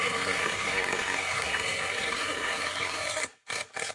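Power drill driving a screw into a wooden framing board, running steadily at one pitch, then stopping and giving four short bursts near the end.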